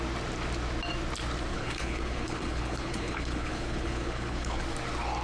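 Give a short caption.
Wooden chopsticks clicking against a ceramic rice bowl as a soft egg-and-rice bowl is shovelled into the mouth and chewed.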